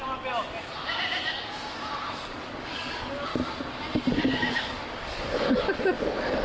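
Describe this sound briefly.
Footsteps crunching through dry leaf litter and brush.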